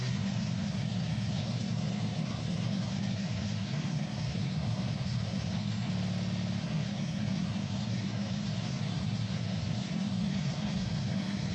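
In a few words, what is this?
car engine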